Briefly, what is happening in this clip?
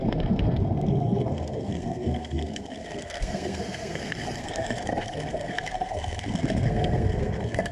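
Muffled underwater sound of scuba breathing.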